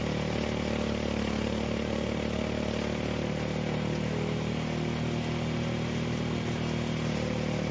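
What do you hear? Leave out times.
Small engine of a rice harvester running steadily, its pitch shifting slightly now and then.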